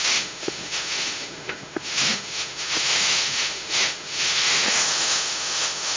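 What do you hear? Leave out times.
Clear plastic bag crinkling and rustling in irregular bursts as a Maine Coon cat wriggles around inside it.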